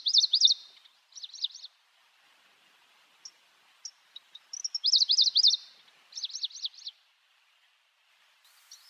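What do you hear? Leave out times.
Styan's grasshopper-warbler singing.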